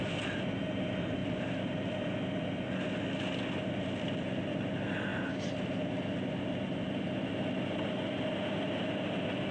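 Steady rushing noise of hurricane wind and rain heard from inside a truck cab, over a steady low hum from the truck's idling engine.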